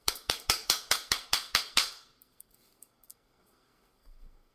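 A quick run of about nine sharp, evenly spaced snaps, about five a second, lasting some two seconds, followed near the end by a soft low thump.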